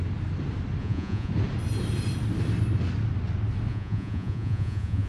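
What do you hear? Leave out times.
Freight train rolling past with a steady heavy rumble of railcars on the track. The wheels let out a few brief high-pitched squeals.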